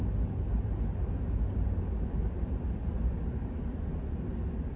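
Steady low rumble of road and engine noise inside the cabin of a pickup truck driving at highway speed.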